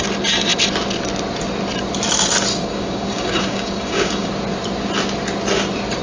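Crisp deep-fried, breadcrumb-coated onion ring being bitten and chewed: one sharp crunch right at the start, then a run of smaller crunches.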